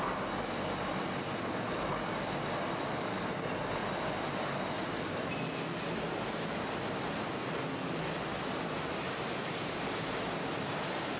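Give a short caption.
Loud, steady mechanical din of a Tyrannosaurus municipal-waste shredding and sorting line running, with no single machine or event standing out.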